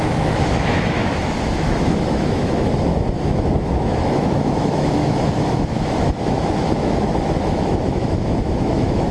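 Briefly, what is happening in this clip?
Loud, steady wind rush on the microphone of a camera riding on a moving motorcycle, with the engine's drone faintly underneath.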